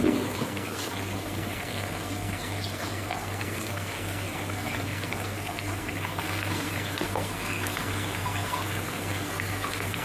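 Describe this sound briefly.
Battered potato-slice pakoras deep-frying in hot oil in a frying pan: a steady sizzle with scattered fine crackles.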